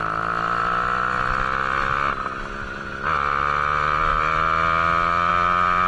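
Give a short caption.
Ported half-breed two-stroke motorized-bike engine, no reed valve, buzzing hard under throttle, its pitch climbing slowly as the bike gathers speed. The throttle is chopped several times.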